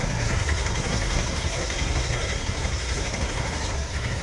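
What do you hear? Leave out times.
Auto-rickshaw engines running as the three-wheelers drive through a flooded street, with a steady low rumble of traffic.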